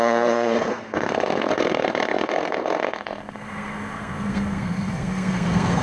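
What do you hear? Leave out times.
A rally car's engine runs at full throttle, its pitch climbing as it accelerates.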